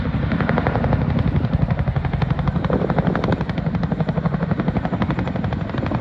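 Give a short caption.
Two Boeing CH-47 Chinook tandem-rotor helicopters flying low past, their rotor blades giving a rapid, continuous chop.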